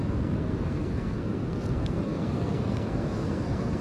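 Steady wind rumbling on the microphone over the wash of ocean surf on a beach.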